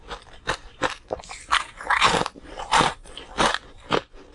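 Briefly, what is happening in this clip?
Coloured ice cubes being bitten and chewed: crunching made of many sharp, irregular cracks and crackles in quick succession.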